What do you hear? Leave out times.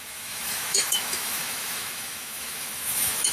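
Metal basting spoon clinking against a stainless saucepan while bourbon sauce is spooned onto pineapple slices on a hot cast-iron griddle, with a soft sizzle as the sauce lands.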